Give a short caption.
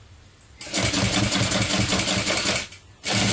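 Sewing machine stitching a seam through layered cotton fabric, running in about nine stop-start bursts of fast, even stitching.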